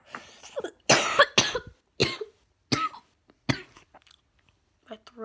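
A person coughing, about five short coughs spread over a few seconds, the loudest pair about a second in. He has a snuffy nose and might be getting a little sick.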